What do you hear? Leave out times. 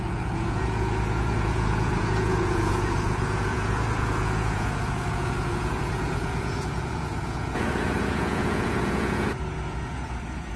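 Diesel engines of heavy earthmoving machines, a bulldozer and dump trucks, running steadily with a deep low drone.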